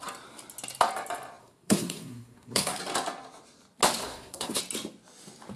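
Sheet-metal casing and plastic parts of a broken disc player clanking and crunching as it is wrenched apart: a handful of sharp metallic clanks about a second apart, each ringing briefly.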